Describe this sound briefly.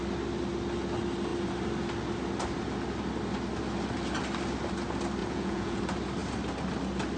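Mack LE garbage truck's diesel engine and McNeilus rear-loader hydraulics running at raised revs with a steady whine while the packer cycles.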